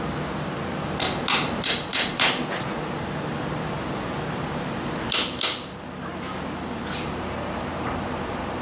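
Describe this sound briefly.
Farrier's hammer driving horseshoe nails into a hoof wall.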